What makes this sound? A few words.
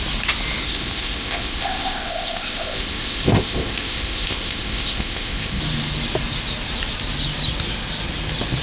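wood fire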